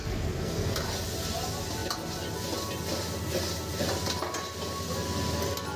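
Sliced chicken sizzling as it is stir-fried in a wok over a high gas flame, a metal ladle scraping and knocking against the wok several times. A steady low roar runs underneath.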